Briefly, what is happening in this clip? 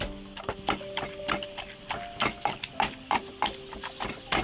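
Wooden pestle pounding food in a glazed clay mortar.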